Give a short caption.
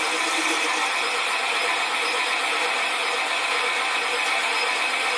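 Sieg SC4 bench lathe running steadily with the flywheel spinning in the chuck.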